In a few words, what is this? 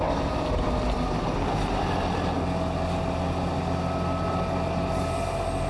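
garbage truck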